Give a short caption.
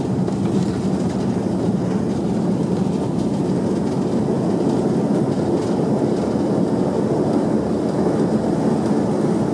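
Cabin noise of a Saab 2000 turboprop airliner during its landing roll.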